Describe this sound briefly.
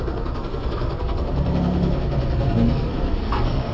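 Farm tractor's diesel engine running steadily under load as the tractor drives in tight circles on loose dirt.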